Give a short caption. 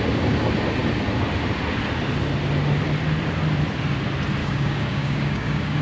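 Amtrak passenger train's last cars rolling past with loud wheel-and-rail noise and a steady ringing pitch.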